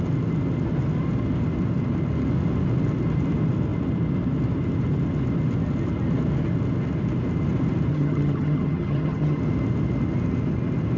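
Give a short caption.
Boeing 737-800's CFM56-7B jet engines at takeoff thrust, heard from inside the passenger cabin during the takeoff roll: a loud, steady low rumble with a faint steady whine on top.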